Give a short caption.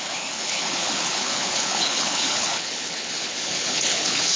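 Shallow rocky stream running steadily.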